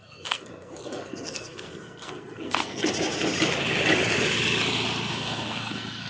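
Motor scooter engine passing close by, its sound growing louder to a peak about four seconds in and then fading away.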